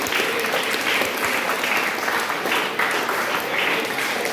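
A seated group of students applauding, with clapping that keeps an even level throughout.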